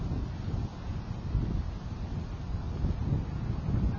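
Wind buffeting the camera's microphone: an uneven, gusting low rumble.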